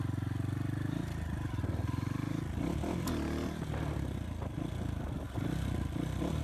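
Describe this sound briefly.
Dirt bike engine running while riding, its revs rising and falling several times as the throttle is worked.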